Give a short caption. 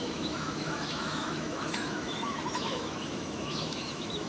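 Wild birds chirping and trilling in short scattered calls over steady outdoor background noise.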